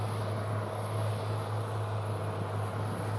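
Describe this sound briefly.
Case IH tractor and Pöttinger Jumbo loader wagon picking up a grass swath: the tractor's diesel engine running steadily under load, with a low drone and a constant high whine, getting a little louder as it draws near.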